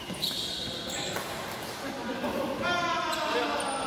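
Indoor badminton rally: a few sharp racket hits on the shuttlecock echo in a large hall, followed by players' voices about two and a half seconds in as the point ends.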